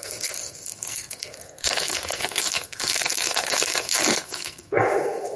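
Crinkling and rustling of a small clear plastic zip bag as fingers work it open to take out a magnetic snap clasp. It is faint at first, with a louder run of crackling in the middle.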